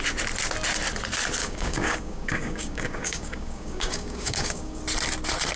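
Thin plastic baggies crinkling and rustling as they are handled and set down, with a few light knocks against the table.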